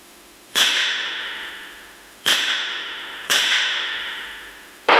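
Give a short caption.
Arsenal SLR-104FR, a semi-automatic 5.45x39mm AK-74-pattern rifle, firing about sixteen single shots at an uneven pace, each trailing off in a long echo. Several of the shots carry a metallic ringing clang.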